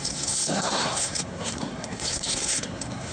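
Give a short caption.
A bunch of keys on a ring jangling and clinking in irregular bursts as one key is worked into the gap between wooden deck boards to pry out cigarette butts.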